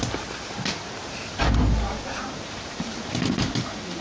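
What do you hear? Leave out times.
A few soft clicks and knocks.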